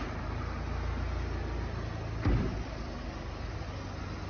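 A car engine running with a steady low rumble, and a car door shutting with a single heavy thump about halfway through.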